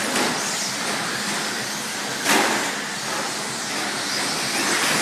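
Team Associated SC10 electric short-course RC trucks racing, a steady noisy whir of motors and tyres on the track, with one loud knock about two seconds in.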